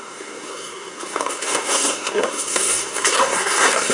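Hands handling and turning a small cardboard box: fingers rubbing and tapping on the cardboard in a string of light scratches and clicks, starting about a second in, with a couple of sharper clicks later on.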